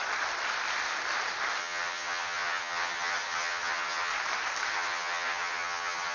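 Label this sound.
audience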